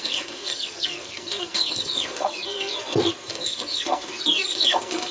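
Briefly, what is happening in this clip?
Poultry calling: chickens clucking among many short, high, falling peeps of young birds.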